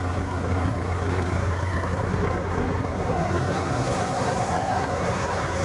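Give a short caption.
Tractor engine running steadily under load, driving a nursery roller brush and blower that loosen soil and blow it off a rootstock stool bed.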